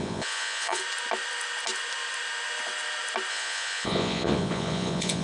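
Four faint, sharp clicks of small metal paper-shredder cutter discs and spacers being handled, over near-quiet room tone.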